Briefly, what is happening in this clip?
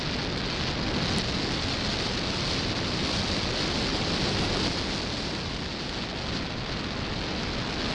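Steady, loud rushing wind over the onboard camera of a radio-controlled Cessna Corvalis model plane in flight, mixed with the noise of its spinning propeller.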